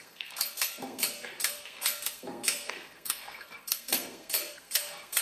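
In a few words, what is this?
tapping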